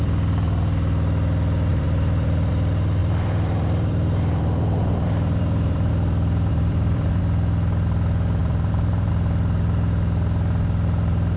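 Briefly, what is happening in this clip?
Harley-Davidson Street Bob 114's Milwaukee-Eight 114 V-twin running through its exhaust at a steady engine speed.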